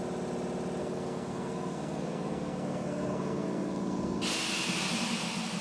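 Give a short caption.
A Tokyu 8500 series electric train standing at the platform: its underfloor equipment hums steadily.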